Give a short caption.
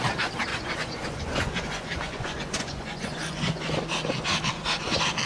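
Two excited Yorkshire terriers panting and scrabbling at a plastic play ball, with many quick scratches and taps of claws on the ball.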